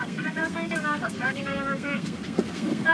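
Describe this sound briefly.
Steady low rumble of airport terminal background noise at a boarding gate.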